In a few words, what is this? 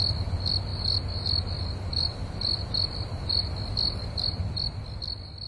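cricket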